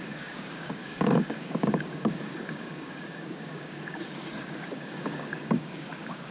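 A few sharp knocks and bumps on a plastic fishing kayak as a hooked small cutthroat trout is played in, over faint steady background noise.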